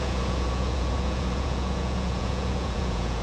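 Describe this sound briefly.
Piper Cherokee 180's four-cylinder Lycoming engine and propeller droning steadily, heard inside the cabin in flight.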